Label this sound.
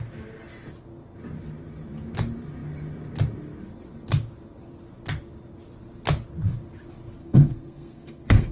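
card handling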